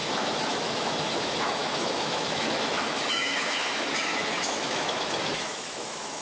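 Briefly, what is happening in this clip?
CY 900 creasing and cutting machine running with its wooden die drum turning: a loud, steady mechanical clatter.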